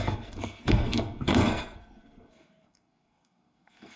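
Metal clunking on a Magnum bench-top shear, brake and roll machine as a sheet is worked in it: three knocks in the first two seconds, the last one ringing.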